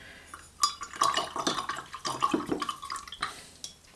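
A paintbrush being rinsed in a glass of water: faint clinks of the brush against the glass and light sloshing of the rinse water, with one clink ringing on briefly about half a second in.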